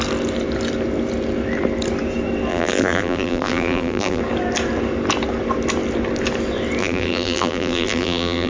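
Close-up eating sounds: chewing and small wet mouth clicks, with fingers squishing rice and dal against a steel plate. A brief louder squelch comes about two and a half seconds in.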